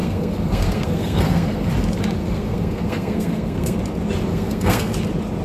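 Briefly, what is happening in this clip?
Steady low cabin rumble inside an Airbus A320 during its landing, heard from a passenger seat.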